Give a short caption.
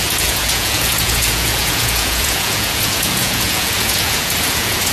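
Heavy monsoon rain falling steadily on a cement road and the wet grass and shrubs beside it: a dense, even hiss with the sharper ticks of single drops striking the surface.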